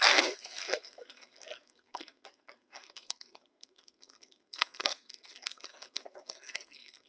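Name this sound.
plastic wrapper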